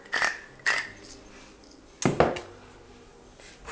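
Pepper mill grinding in two short strokes, then a single sharp knock about two seconds in as something hard meets the counter.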